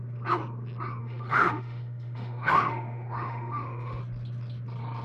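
A small black-and-tan dog barking and growling with its teeth bared: three sharp barks about a second apart, then softer growls. It is an irritated dog warning off someone who is teasing it.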